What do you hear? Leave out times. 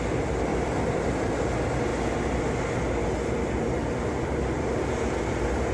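Automatic car wash air dryer blowers cutting in suddenly.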